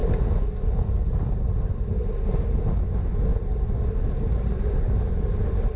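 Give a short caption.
Steady wind rumble on a bicycle-mounted action camera's microphone while riding at speed, mixed with tyre and road noise, with a few short clicks scattered through it.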